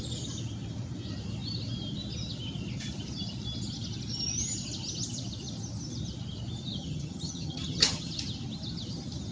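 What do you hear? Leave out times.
Many small birds chirping and twittering over a steady low background rumble.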